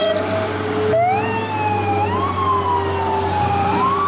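Fire engine's siren wailing, its pitch rising and falling in slow sweeps every few seconds, over a steady low engine rumble.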